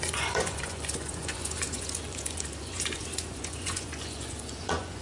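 A spoon stirring thick curry in a metal pot, with soft wet sloshing and small scrapes and ticks against the pot; a sharper clink comes about half a second in and another near the end. A low steady hum runs underneath.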